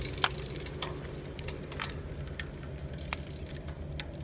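Road cyclists pushing off and pulling away: two sharp clicks at the start, cleats snapping into clipless pedals, then scattered lighter ticks over a low steady hum.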